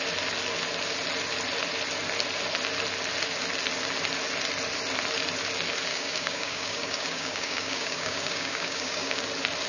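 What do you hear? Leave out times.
Prawns sizzling as they fry in oil in a pan.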